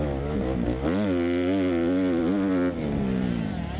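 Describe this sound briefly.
Dirt bike engine heard from on board while riding a motocross track, revving up and down again and again as the throttle is opened and closed.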